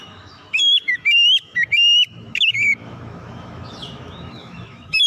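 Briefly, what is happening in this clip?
Oriental magpie-robin (kacer) calling in loud, shrill whistled phrases.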